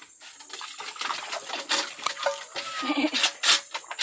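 Wet pig feed sloshing in a metal bucket and poured out, splashing and clattering into a wooden trough, louder from about a second in, with a black pig's grunts as it pushes in to eat.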